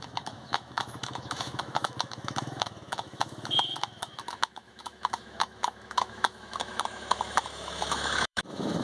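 Hooves of several horses clip-clopping on an asphalt road as they walk past, a quick irregular patter of hard strikes. Near the end it cuts off and a steady rushing noise takes over.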